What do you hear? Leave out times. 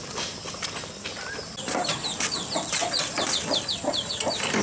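Scattered knocks and clatter from handling an old motorbike and its plastic body panels.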